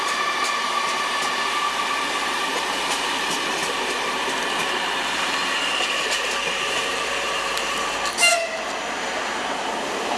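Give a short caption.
Passenger trains passing station platforms. First comes the even noise of wheels on the rails.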